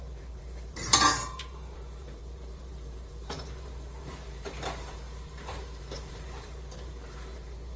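A cooking spoon clanking and scraping against a stainless steel pot while food is stirred: a loud clatter about a second in, then a few lighter taps. A steady low hum runs underneath.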